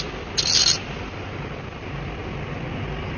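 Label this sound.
ratchet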